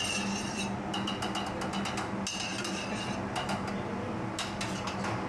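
A steel ladle clinks, taps and scrapes against a nonstick frying pan as butter is stirred in oil, in irregular clusters of sharp clicks over a steady low hum.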